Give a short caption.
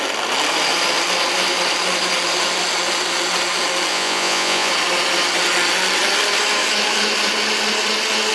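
Countertop blender blending frozen blueberries, banana, orange sections and water into a smoothie.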